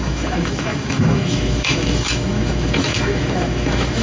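A sheet of paper being folded and creased by hand on a tabletop: faint rustling, with two sharp crisp clicks near the middle.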